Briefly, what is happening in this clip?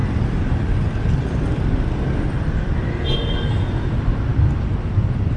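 City street traffic: a steady low rumble of passing jeepneys, tricycles, motorcycles and cars.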